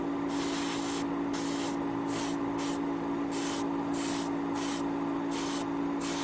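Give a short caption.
Iwata Neo airbrush spraying paint in hissing bursts as the trigger is pulled and released.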